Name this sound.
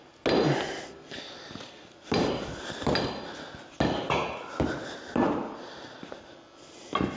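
sledgehammer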